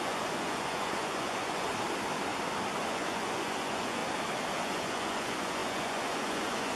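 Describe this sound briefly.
Steady rushing of a forest creek tumbling over rocks and small rapids.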